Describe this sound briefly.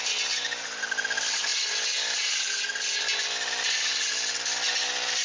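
Four-stroke trimmer engine, a knockoff of the Honda GX50, running hard on a brush-cutter blade, its pitch rising and falling with the throttle as the blade cuts through blackberry brambles.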